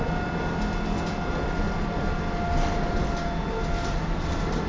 Tallinn, trolleybus stop at Balti jaam
Inside/outside sound - the sound inside of an empty trolleybus driving from Baltijaam (Tallinns main train station) to the next stop.
19 April 2011, 23:50